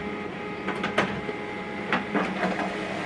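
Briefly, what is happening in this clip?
HP LaserJet Pro M148dw laser printer printing a page: a steady mechanical whir with many short clicks and ticks from the paper feed.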